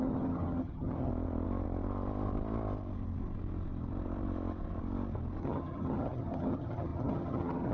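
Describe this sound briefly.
Honda CB500X's 471 cc parallel-twin engine running under way on a dirt track, its pitch rising and falling several times with throttle and gear changes.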